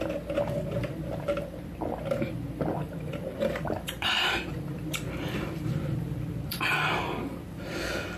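A woman sipping a drink through a straw, with small mouth clicks and swallows, and two breathy exhales about four and six and a half seconds in.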